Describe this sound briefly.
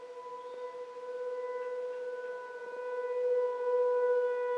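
Nuclear power plant emergency warning siren sounding one steady, unwavering tone during its routine monthly test.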